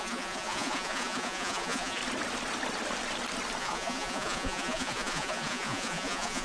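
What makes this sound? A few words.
stream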